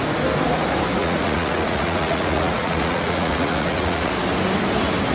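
Water of a stream running through a cave: a steady, even rushing.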